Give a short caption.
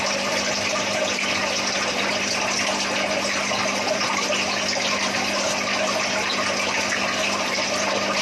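Aquarium water circulation: a steady rush of splashing water from the tanks' filtration, with a steady low hum underneath.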